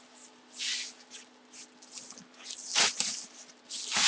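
Bubble wrap and a white packing sheet rustling and crinkling as hands handle them, in a few short bursts, the loudest near the end.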